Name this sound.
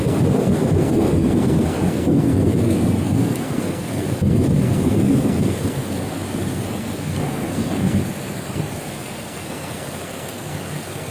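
thunderstorm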